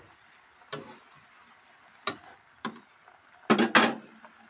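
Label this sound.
wok stirring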